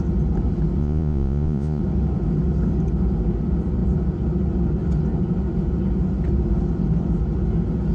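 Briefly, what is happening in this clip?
Cabin noise inside an Airbus A320-family jet airliner taxiing: a steady low rumble from the jet engines at low taxi power.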